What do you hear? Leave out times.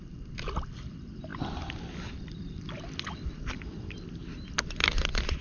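Water splashing and sloshing as a hooked fish is grabbed by hand at the water's edge.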